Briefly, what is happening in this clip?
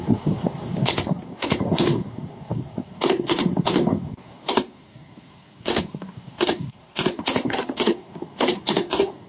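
Nail gun shooting brads into pine slats: about twenty sharp, single shots, several in quick runs of three or four.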